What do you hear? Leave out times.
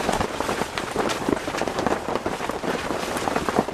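Heavy rain pattering on tent fabric, a dense crackle of drops.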